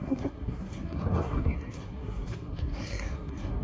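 Wind buffeting the microphone throughout, with a brief high-pitched cry about three seconds in.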